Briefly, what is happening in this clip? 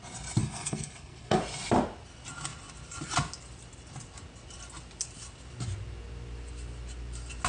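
Split wooden pieces being handled on a concrete surface: scattered knocks of wood on concrete and rubbing.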